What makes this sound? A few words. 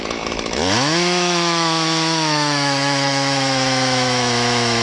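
chainsaw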